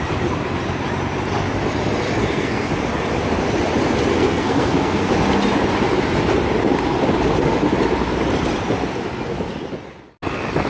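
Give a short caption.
Vienna Siemens ULF low-floor trams passing on street track.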